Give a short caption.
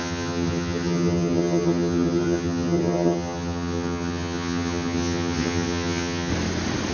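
A car driving slowly through deep floodwater. The engine hums steadily under a continuous rush of water sloshing and splashing around the car, with wind buffeting the microphone.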